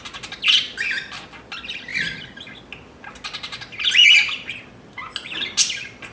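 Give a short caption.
Budgerigars chattering: a steady run of short high chirps and squawks.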